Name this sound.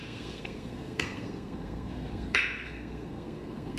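knock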